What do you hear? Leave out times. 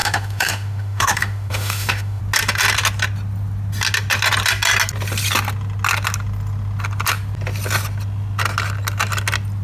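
Metal-backed acrylic hair clips clinking and clattering against each other and a clear plastic drawer as a hand picks through them, in short irregular bursts. A steady low hum runs underneath.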